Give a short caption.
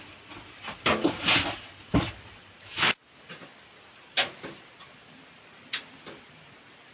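Scattered knocks, clicks and rustles of a person coming in through a wooden door and moving about inside a small log hut.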